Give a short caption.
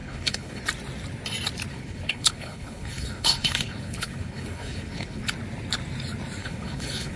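Eating soup from metal bowls: spoons clinking and scraping against the bowls.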